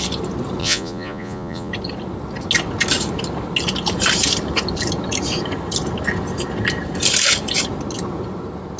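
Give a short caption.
A person biting into and chewing a foil-wrapped burrito close to the microphone: irregular wet chewing clicks and smacks, with rustles of the aluminium foil wrap.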